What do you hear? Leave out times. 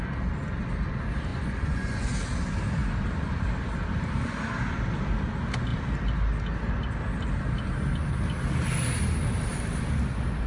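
Steady low road and engine rumble inside a moving car's cabin.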